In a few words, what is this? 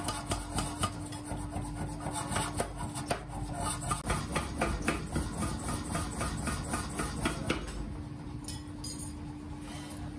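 hammer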